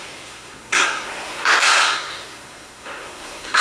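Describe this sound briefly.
A woman exhaling hard in effort with each bent-over dumbbell row.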